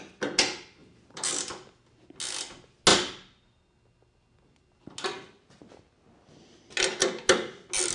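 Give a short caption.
Ratchet wrench tightening bolts on a CNC machine's fourth-axis mounting bracket: runs of quick ratcheting clicks, each stroke a short burst, broken into three main spells by brief pauses.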